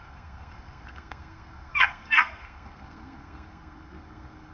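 Small dog barking twice in quick succession, two sharp high yaps about one and a half seconds in, while it is held ready for a flyball run.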